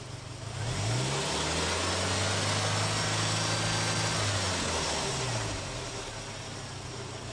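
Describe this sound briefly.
Subaru Impreza WRX STi (GDB, F-type) turbocharged flat-four boxer engine idling.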